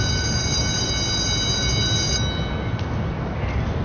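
Electric school bell ringing: a steady, metallic ring that stops abruptly about two and a half seconds in, with its last tones dying away half a second later.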